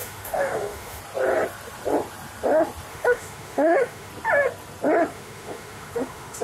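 Three-week-old Labrador retriever puppies whimpering as they play: a string of short, high calls, some bending up and down in pitch, a little under two a second.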